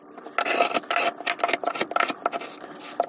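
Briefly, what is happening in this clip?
Utility knife drawn along a steel ruler, scoring through thick book board in quick, rasping repeated strokes.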